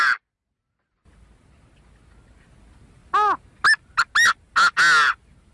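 Recorded gà gô (partridge) call repeating: the tail of one phrase at the start, then a pause, then a full phrase about three seconds in. The phrase is one longer note, several short quick notes, and a longer harsh final note, all loud and clear.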